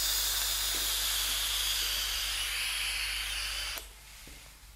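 A long, steady exhale of vape vapour blown out through the lips, a breathy hiss lasting about four seconds that stops abruptly.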